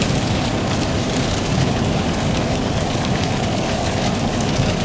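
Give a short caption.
Rain on the cab roof and windshield at a steady level, with the 5.7-litre V8 running underneath as a low rumble through the dual TRD cat-back exhaust, heard from inside the truck's cab.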